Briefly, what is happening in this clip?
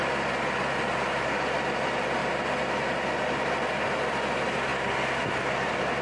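Engine running steadily with an even hum.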